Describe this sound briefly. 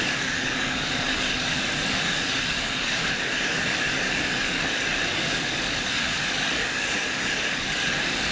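Yamaha FX SHO WaveRunner running at speed, its engine and jet drive a steady drone under the rush of wind and water.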